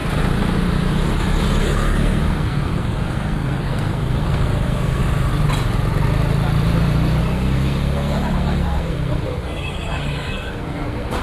中華街, Fengshan Dist., Kaohsiung City - Food Shop Street
Walking through the Food Shop Street, traffic sound